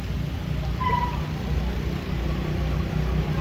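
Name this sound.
duckling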